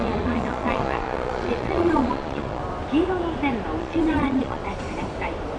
Osaka Station, escalator by baggage lockers - escalator voice
the voice comes from inside an escalator wall, no speaker to be seen. faint thumps of escalator steps. a jumbled space of hundreds passengers voices and announcements in the background. no one pays attention to what the escalator has to say.
近畿 (Kinki Region), 日本 (Japan), 31 March 2013, 18:53